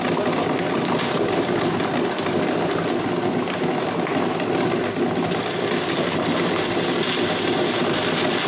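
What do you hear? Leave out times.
Eggs boiling hard in a stainless steel saucepan: water bubbling at a rolling boil, with a fast rattle of the eggs knocking against the pan. A few stretches of louder hissing come and go.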